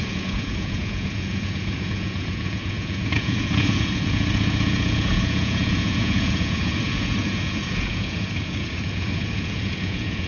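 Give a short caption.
Motorcycle engines running on the move.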